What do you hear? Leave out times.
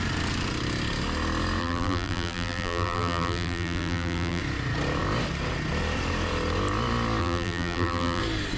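Dirt bike's single-cylinder four-stroke engine being ridden hard.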